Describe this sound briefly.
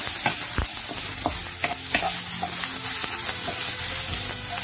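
Julienned ginger and browned garlic sizzling in hot oil in a nonstick pan, with a spatula scraping and tapping against the pan as it is stirred.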